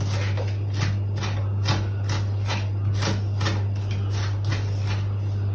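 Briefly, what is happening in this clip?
A kitchen knife chopping leek and spring onion finely on a wooden cutting board.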